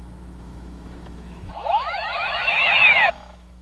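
A vehicle passing by: its noise swells up for about a second and a half, then cuts off abruptly.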